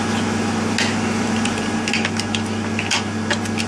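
Small, sparse clicks and ticks of a screwdriver turning a screw through a plastic trail-camera backing plate into the camera body, the sharpest about a second in and about three seconds in, over a steady low hum.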